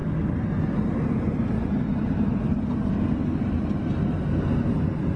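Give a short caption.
Steady cabin drone of an Airbus A330-200 in cruise: engine and airflow noise, mostly a low rumble with a faint steady hum.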